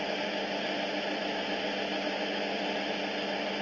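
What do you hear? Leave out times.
Sound-fitted model Class 158 diesel multiple unit standing at the platform, its sound decoder playing a steady diesel engine idle through the model's small speaker.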